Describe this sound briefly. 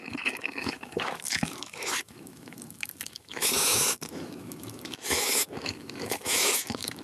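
Close-miked eating of Buldak fire noodles.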